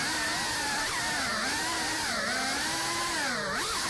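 GEPRC Cinelog 35 cinewhoop's brushless motors and ducted propellers whining at high speed. The pitch dips and climbs back several times as the throttle is cut and punched through flips and rolls.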